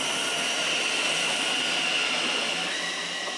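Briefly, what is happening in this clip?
Siemens Desiro City Class 700 electric multiple unit running past.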